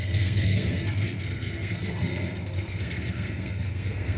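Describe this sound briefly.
Late-1970s Ford Bronco's V8 engine running as the truck drives slowly past.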